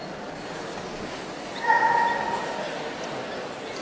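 A dog gives one short, high whine about two seconds in, lasting about half a second, over the steady murmur of a crowded hall.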